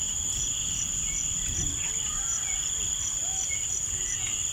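Field insects droning in a steady high-pitched chorus, with one insect pulsing about two to three times a second, over a low background rumble.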